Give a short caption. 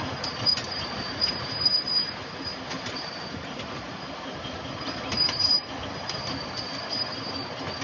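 Miniature railway train running along its track: a steady clatter of wheels over the rails, with a high wheel squeal that comes and goes, strongest on a curve.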